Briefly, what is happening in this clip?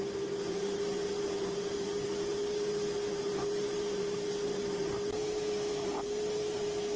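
Small homemade wood lathe running with a steady motor whine while a chisel ground from a drill bit cuts the spinning wooden blank, a scraping hiss under the whine.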